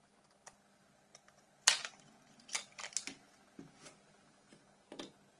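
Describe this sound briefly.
Scattered small plastic clicks and taps of a Nokia 2760 phone's body shell and parts being handled and pried apart by hand.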